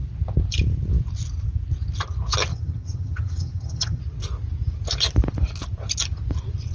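Close-up mouth sounds of a person chewing fried food and licking his fingers: wet smacks and sharp lip and tongue clicks, scattered irregularly, over a steady low rumble.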